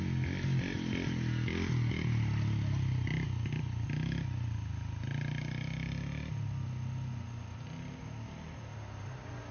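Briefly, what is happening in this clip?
Small dirt bike engine running as it is ridden around, the pitch rising and falling with the throttle.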